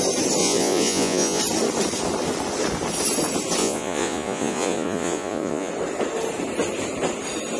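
Mumbai suburban EMU local train running slowly, heard from on board: a steady rumble of steel wheels on the rails with clickety-clack over joints and points, and a couple of short high squeals from the wheels.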